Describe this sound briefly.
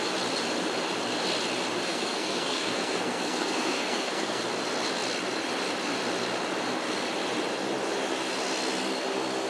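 Dash 8 Q400's twin PW150A turboprop engines running with their six-bladed propellers turning: a loud steady drone with a high whine on top.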